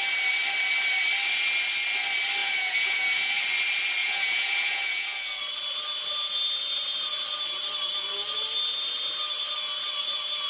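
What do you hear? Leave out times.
Angle grinder running steadily with a dish-shaped grinding wheel while the teeth of a circular saw blade are ground on it, a hiss over a high motor whine.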